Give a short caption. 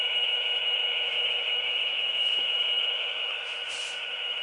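HO-scale model locomotives running on the layout: a steady hum with a high whine.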